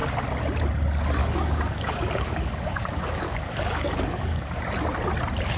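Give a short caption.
Floodwater sloshing and splashing around someone wading through a flooded street, over a steady low rumble.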